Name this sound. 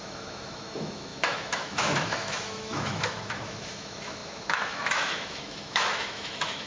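riveting tool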